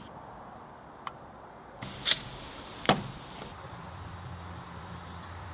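Two sharp clicks about a second apart, then a fizzy drink poured from a bottle into a glass in a steady stream, foaming as it fills; the pour stops at the end.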